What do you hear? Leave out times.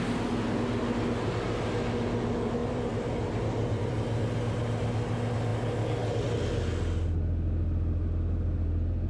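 Diesel engines of a self-propelled crop sprayer and a John Deere 4640 tractor running as the stuck sprayer is pulled free.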